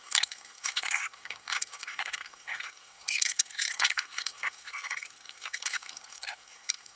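Hands working inside a fabric film changing bag, making irregular rustling and sharp little clicks and scratches as 35mm film is handled and wound onto a plastic developing reel by feel.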